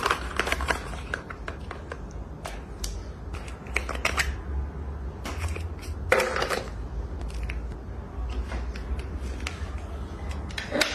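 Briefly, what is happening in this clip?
Ceramic bowls and plates clinking and knocking against each other and a wire dish rack as they are handled, in scattered clusters of sharp clicks.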